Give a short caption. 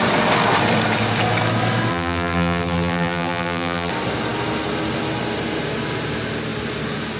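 Vintage rally cars driving past one at a time. The first car's engine grows loud.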